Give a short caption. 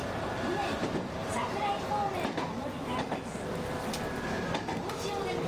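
Steady running hum of a stationary electric train, with scattered clicks and indistinct voices.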